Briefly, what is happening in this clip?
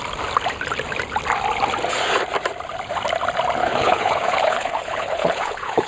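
Water from a sump pump's discharge hose pouring steadily down a sluice box, a continuous splashing rush. Occasional short knocks and scrapes of a scoop digging concentrates from a plastic bucket and dumping them into the flow.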